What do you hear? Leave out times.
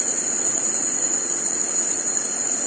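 Crickets trilling in a continuous high chorus over a soft, even background hiss.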